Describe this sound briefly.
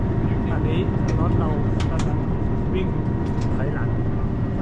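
Passenger train running, heard from inside the cabin: a steady low rumble of the wheels and running gear, with a faint steady tone and a few sharp clicks.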